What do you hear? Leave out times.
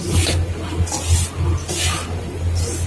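A hand stirring and rubbing a dry mix of flour, semolina and sugar in a steel bowl.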